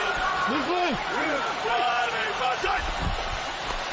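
Football players shouting calls at the line of scrimmage before the snap, picked up by field microphones, with a low thump about three seconds in.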